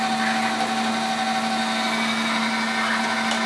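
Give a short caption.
Eufy Clean X9 Pro robot vacuum cleaner running.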